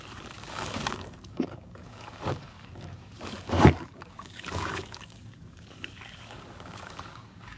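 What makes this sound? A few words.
water pouring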